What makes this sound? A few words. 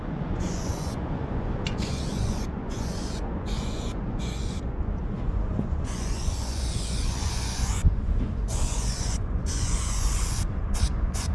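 spray can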